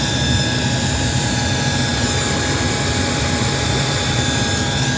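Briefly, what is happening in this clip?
Large forced-air rocket burner firing into a pit furnace, running without its oxygen lances: a steady jet-like roar.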